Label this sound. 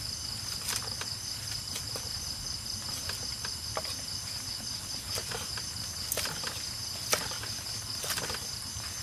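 knife chopping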